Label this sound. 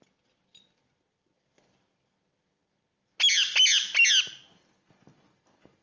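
parrot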